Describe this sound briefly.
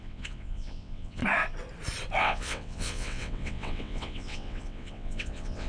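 A man eating noisily with chopsticks from a bowl of potatoes and cured pork over rice: chewing and lip smacking.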